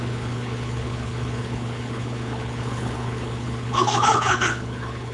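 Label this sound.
child laughter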